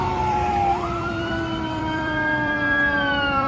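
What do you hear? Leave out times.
Fire engine siren wailing on an emergency run, its pitch rising and falling slowly in long sweeps.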